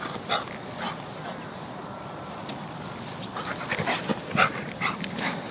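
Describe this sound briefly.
A Schapendoes dog making short bursts of excited vocal noise in three spells, with two high falling whines between them: the dog protesting at being taken home.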